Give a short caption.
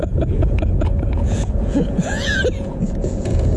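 A crappie being landed into a boat.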